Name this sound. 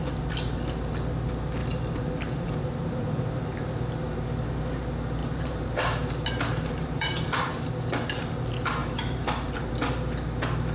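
chopsticks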